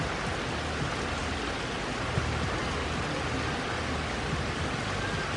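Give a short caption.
Steady rain falling on a wet concrete yard and lawn, an even hiss.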